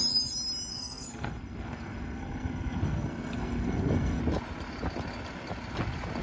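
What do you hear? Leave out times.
Garbage truck with a Curotto-Can automated cart arm working a curbside pickup: the diesel engine runs throughout while carts and the arm knock and clank.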